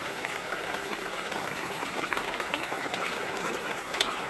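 Pork-rib adobo sauce simmering in a stainless pot: a steady crackle of small bubbles as the broth reduces. A single light click comes about four seconds in.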